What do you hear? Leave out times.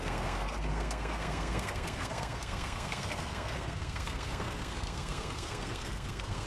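Hail and heavy rain pelting a car's windscreen and roof, heard from inside the moving car.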